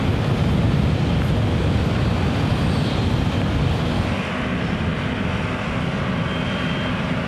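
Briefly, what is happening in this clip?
Wind rumbling on the microphone.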